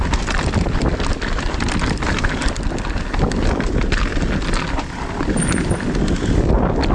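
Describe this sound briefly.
Mountain bike rolling fast down a dirt singletrack: steady tyre and trail noise with many small knocks and rattles from the bike over the bumpy ground, mixed with wind rushing on the microphone.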